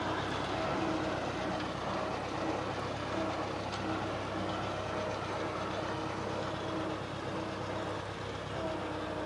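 Wheeled farm tractor's diesel engine running steadily as the tractor drives away, growing slightly fainter.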